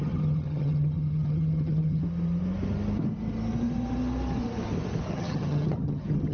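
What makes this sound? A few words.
garbage truck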